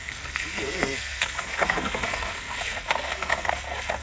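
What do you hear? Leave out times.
Seafood bubbling and sizzling in sauce in a wok, a steady hiss.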